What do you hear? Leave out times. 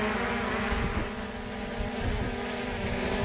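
Quadcopter camera drone hovering close by and setting down on a sloped car hood: a steady buzzing whine from its propellers that wavers in pitch as the motors correct, over a low rumble of rushing air.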